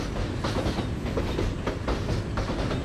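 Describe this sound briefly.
Freight train wagons rolling past below.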